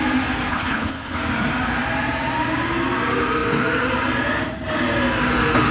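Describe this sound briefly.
Haas CNC mill's servo axis drive running, a motor whine that glides up and down in pitch as the axis speeds up, slows and reverses.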